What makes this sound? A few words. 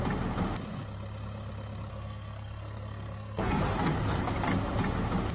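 engine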